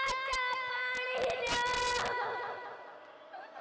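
A group of young girls' voices crying out together in lament on a long, high, held note that fades near the end. A rapid run of sharp knocks or claps sounds over it in the first two seconds.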